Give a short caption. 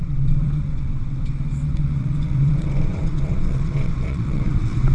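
Off-road 4x4's engine running at low revs as it crawls through mud, a steady deep drone picked up by a camera mounted on the bonnet.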